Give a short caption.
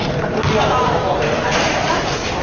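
A basketball bouncing on an indoor gym floor.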